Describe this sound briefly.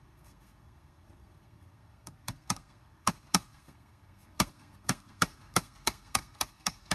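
Hammer blows securing flashing to the gable wall.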